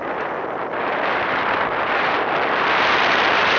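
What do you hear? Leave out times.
Strong wind buffeting a helmet-mounted camera's microphone on a mountain-bike descent.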